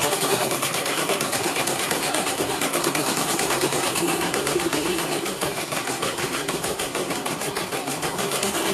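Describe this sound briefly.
CNY portable computerized embroidery machine stitching a design, running continuously with a rapid, even clatter of needle strokes.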